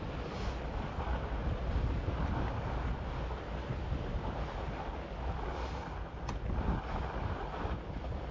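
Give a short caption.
Wind buffeting a GoPro Hero 10's microphone as a fat bike is ridden along a groomed snow trail, a steady rushing mixed with rolling tyre and drivetrain noise. A few sharp clicks come through now and then.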